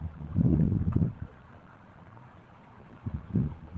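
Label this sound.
wind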